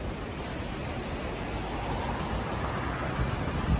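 Swollen river in flood, the fast floodwater rushing as a steady noise, with an uneven low rumble underneath.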